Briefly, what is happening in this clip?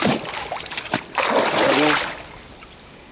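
Rubber boots stepping down into a shallow stream.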